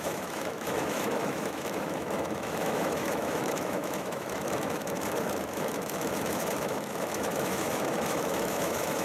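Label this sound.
rain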